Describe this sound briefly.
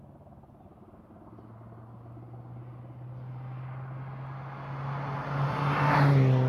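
A road vehicle approaching and passing close by.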